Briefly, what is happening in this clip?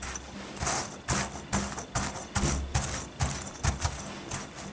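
Chain mail rings clinking and jingling as a mail panel is handled, pressed flat and lifted, a dense run of small irregular metallic clicks and rustles.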